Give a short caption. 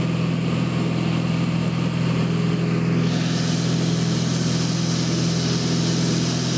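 The engine and propeller of a 1958 Cessna 172 (a Continental O-300 six-cylinder) heard from inside the cabin in cruise flight: a steady, loud drone with rushing air noise.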